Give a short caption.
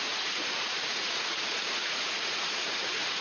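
Mountain stream rushing steadily.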